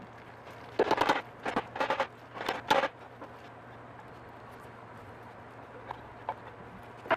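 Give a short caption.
Sharp metal-on-metal hammer and tool strikes on a 1952 MG TD engine while a socket is pounded onto its rounded-off oil drain plug. Scattered single knocks come first.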